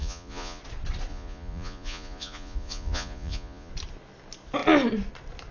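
Close-up chewing and mouth sounds: irregular small clicks and crunches, with a short falling voiced 'oh'-like sound about five seconds in.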